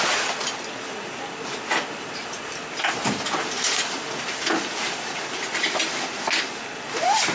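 Hinged berthing bunk lids and under-bunk storage pans being handled: a string of separate knocks and clanks about a second apart, the loudest about two-thirds of the way in, with a short squeak near the end.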